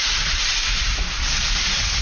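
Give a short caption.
GWR 4500 class small prairie tank engine 4555 moving off with its cylinder drain cocks open.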